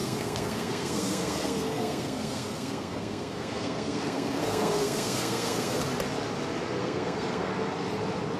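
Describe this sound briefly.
A pack of wingless 360 sprint cars racing on a dirt oval, their 360 cubic-inch V8 engines running in a steady din.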